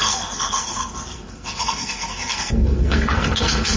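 Manual toothbrush scrubbing teeth in quick back-and-forth strokes, faint and raspy. About three seconds in, a low hum starts, and several light clicks follow near the end.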